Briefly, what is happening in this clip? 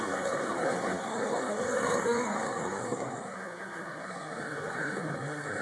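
Paramotor engines with caged propellers buzzing as powered paragliders fly low past.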